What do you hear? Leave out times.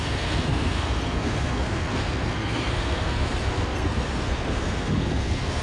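Train cars rolling past steadily, wheels clacking over the rail joints, with a few brief, faint wheel squeals.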